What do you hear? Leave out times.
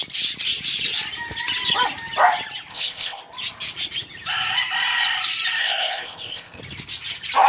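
A flock of budgerigars chattering and chirping, with wings flapping and splashing as birds bathe in a shallow tray of water. Louder chirps stand out several times over the steady chatter.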